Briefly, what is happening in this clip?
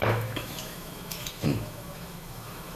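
Dishes, a stainless steel pot and spoons clinking and knocking as food is taken and handled at the table: irregular sharp knocks.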